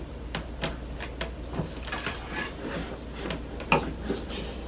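Thin plastic bag crinkling and rustling in the hands as slime is squeezed out of it into a plastic egg, with irregular small clicks and one sharper click about four seconds in.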